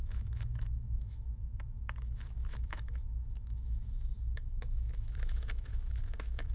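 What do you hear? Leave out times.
Small clicks and rustling as a PH1 Phillips screwdriver backs out the laptop battery's screws and gloved hands handle the parts, over a steady low rumble.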